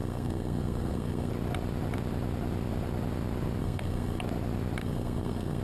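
Underwater sound over an oyster bed: a steady low rumble of water noise with a handful of sharp, isolated clicks, the two loudest close together a little past the middle.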